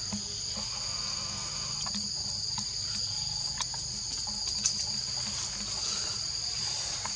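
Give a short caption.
Steady chorus of forest insects: a continuous high-pitched drone on two pitches, over a low rumble, with a few faint clicks.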